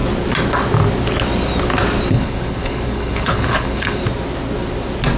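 Small plastic clicks and taps as LEGO bricks are handled and pressed onto a baseplate. Two sharper knocks come about two seconds in and near the end.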